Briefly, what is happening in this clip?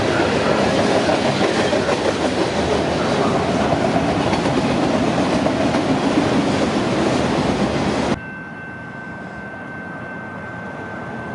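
Norfolk Southern freight train rolling past, a loud steady rush of wheels on rail with some clickety-clack.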